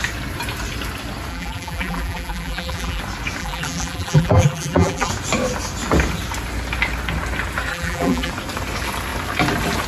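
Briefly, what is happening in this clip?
Raw shrimp frying in a cast-iron skillet: a steady sizzle, broken by sharp knocks and scrapes of a spatula against the pan as they are stirred.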